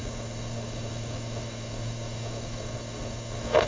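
A golf iron striking a ball once, a single sharp click near the end, over low steady background noise.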